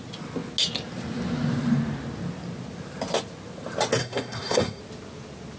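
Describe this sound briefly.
Eggshells and small glass bowls being handled as eggs are opened.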